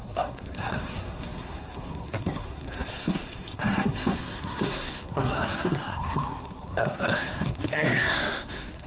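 Campfire crackling with scattered sharp pops, and a man's wordless vocal sounds twice, around the middle and near the end.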